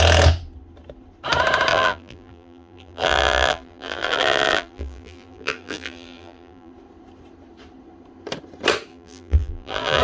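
DeWalt DCH273 cordless SDS drill test-run in about five short trigger pulls, its motor whirring up and stopping each time, with a few sharp clicks between pulls. The drill is being run to hear a fault it came in with.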